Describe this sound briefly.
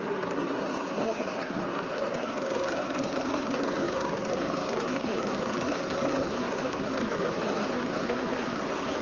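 Go-kart engine running hard on track, a loud, steady drone heard from on board the kart.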